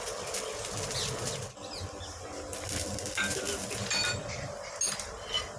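A few scattered sharp metal clinks and taps as steel parts of an oil expeller are handled, the loudest near the start and about five seconds in.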